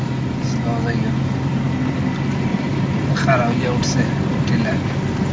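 Car engine and tyre noise heard from inside the cabin, a steady low hum under a hiss of road noise. Faint voice fragments break in about half a second in and again around three seconds in.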